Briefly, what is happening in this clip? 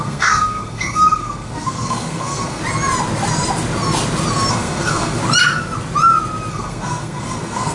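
Yellow Labrador retriever puppies whimpering and squealing in many short, high-pitched cries in quick runs, with a few sharper, louder yelps among them.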